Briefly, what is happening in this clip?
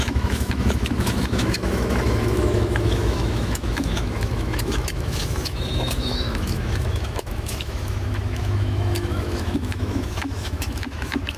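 Close-up wet smacking and squelching of rice and oily curry being mixed by hand and chewed, many short clicks.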